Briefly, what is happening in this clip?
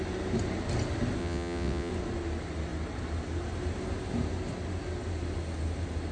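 Heavy diesel engine running steadily, with a deep hum and a pitch that wavers slightly up and down.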